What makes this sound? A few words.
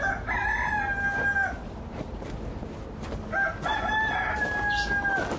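rooster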